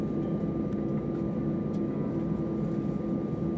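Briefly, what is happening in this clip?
Steady cabin drone inside an Airbus A320 on the ground, its jet engines idling, with a low hum and a thin, steady high whine.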